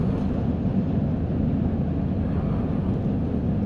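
Steady low rumbling noise with no events standing out, heard through a muffled, covered phone microphone.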